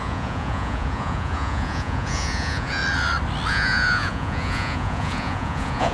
Heemraadssingel, Rotterdam, Netherlands - Birds at Heemraadssingel
A very active group of different types of birds. It is also possible to listen to passersby walking on the wet gravel.